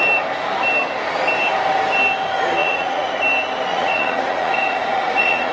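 A 1:14-scale RC model truck's sound module sounding its reversing alarm as the truck backs up a ramp. It gives short, high beeps at an even pace, about one every two-thirds of a second, over the busy noise of an exhibition hall.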